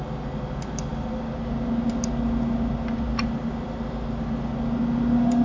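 Light computer mouse clicks, mostly in quick pairs, four times over, above a steady low hum that grows a little louder in the second half.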